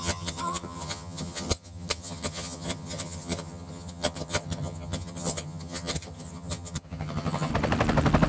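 Wood campfire of split firewood crackling and popping in sharp, irregular ticks. About six and a half seconds in it gives way abruptly to a louder, fast, even rattle of machine-gun fire.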